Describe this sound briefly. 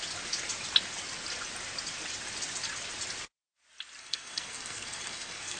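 Water trickling and dripping from a sandstone rock overhang into a shallow pool: a steady splashing hiss with single louder drops now and then.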